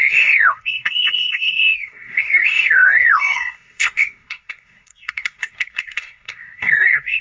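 Indian ringneck parakeet whistling: three drawn-out clear whistles in the first half, one sliding down at its end, then a run of short clicks and a brief whistle near the end.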